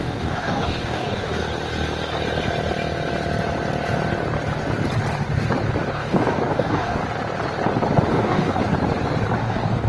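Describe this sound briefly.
Engine of a moving road vehicle running steadily, with wind and tyre noise from riding along a dirt road; the engine note shifts slightly in pitch a few times.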